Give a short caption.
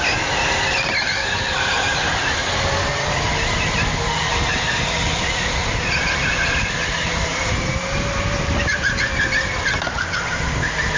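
Electric go-kart being driven hard on an indoor track. The motor's whine rises and falls in pitch as the kart speeds up and slows for corners, over a constant low rumble.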